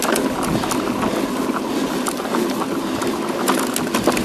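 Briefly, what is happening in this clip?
Mountain bike being ridden over rough dirt and gravel: a steady crackling rumble of tyres and rattling bike parts, with a few sharp knocks from bumps.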